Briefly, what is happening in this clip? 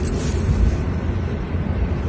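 Steady low rumbling noise with no distinct events.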